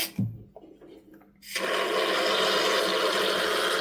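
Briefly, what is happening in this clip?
Aerosol foam can spraying foam in three long, steady hisses.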